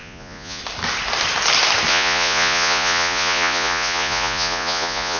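Audience applauding, starting about half a second in and carrying on steadily.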